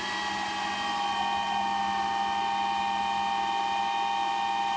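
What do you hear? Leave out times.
Metal lathe taking a turning cut on a steel bar with a WNMG carbide insert: a steady machine whine with cutting noise underneath, as blue-hot chips come off the work.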